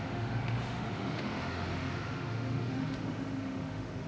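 Steady low background rumble, with a few faint ticks.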